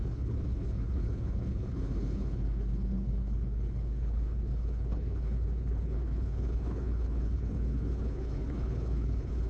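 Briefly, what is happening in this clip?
Motorcycle riding at road speed: a steady engine note under heavy road and wind noise.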